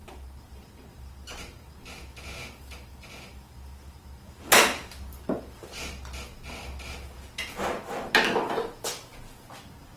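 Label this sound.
golf club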